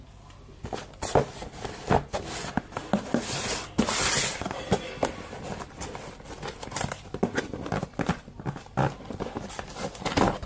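Cardboard box being handled and opened by hand: scattered taps and knocks on the cardboard, with a short rasping tear about three and a half seconds in.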